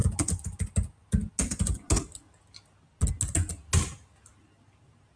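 Keystrokes on a computer keyboard typing out a short command, in two quick bursts with a pause of about a second between them, the last keys struck about four seconds in.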